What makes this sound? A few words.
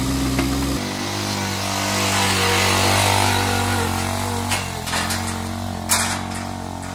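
ATV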